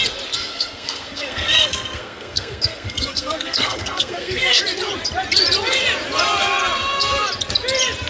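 Live college basketball court sound: the ball dribbled on a hardwood floor and many short, high sneaker squeaks as players cut, over the low murmur of the arena crowd.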